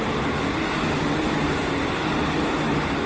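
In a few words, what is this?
train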